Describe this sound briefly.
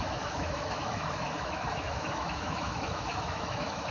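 Muddy floodwater from a river in spate pouring over a low concrete weir and churning below it: a steady, unbroken rush of water.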